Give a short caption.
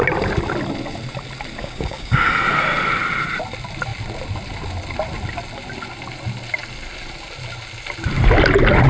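A scuba diver's regulator breathing underwater, heard through a GoPro housing, with slow breaths. Each exhale is a long gurgling rush of bubbles, about five in all. Between them, each inhale through the regulator comes as a shorter hissing tone.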